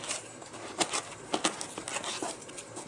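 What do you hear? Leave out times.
Foam insert of a hard-shell case being torn and peeled out by hand, making irregular rubbing and tearing noises in bursts, with a couple of short quieter pauses.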